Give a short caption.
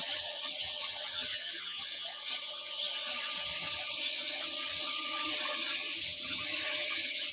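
ShopBot CNC router spindle running with a steady high hiss as its bit cuts through pink foam board.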